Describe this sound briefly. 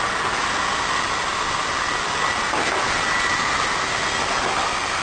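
Server blower fan wired straight to a PC power supply's 12 V through a 4-pin Molex, so it runs at full speed: a steady, really loud rush of air with a thin high whine.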